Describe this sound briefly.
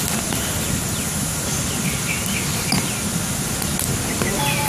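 Forest ambience: scattered short bird chirps over a steady high insect drone and a low hum, with a few sharp pops from wood crackling in a small fire in an earth pit.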